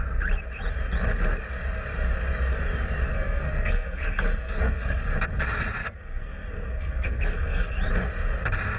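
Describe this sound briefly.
Onboard sound of a 1/10-scale electric RC touring car at speed, heard from a camera fixed to its chassis: a heavy rumble of vibration and tyre noise with a whine that rises and falls with the throttle. It starts suddenly as the car sets off and drops briefly several times when the throttle is lifted.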